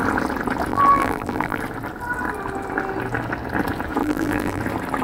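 Sardine curry simmering faintly in a clay pot: a soft, low bubbling.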